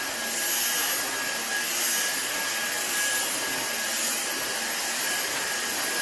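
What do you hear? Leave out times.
Cordless Dyson stick vacuum running at a steady pitch while being pushed back and forth over a rug: a rush of air with a steady high whine on top.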